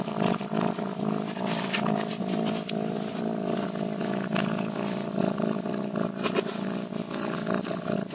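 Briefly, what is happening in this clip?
A cat growling low and unbroken for a long time, with scattered sharp clicks over it.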